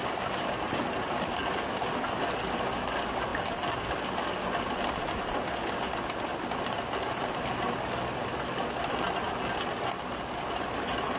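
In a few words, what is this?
rain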